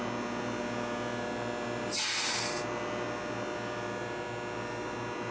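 Steady low hum with a brief hiss about two seconds in that fades within a second.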